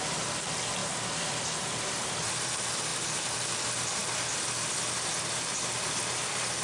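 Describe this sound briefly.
Steady low hum of kitchen machinery under a broad hiss, with a few light clicks.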